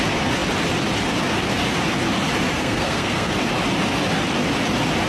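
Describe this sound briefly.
Storm downpour of heavy rain and hail.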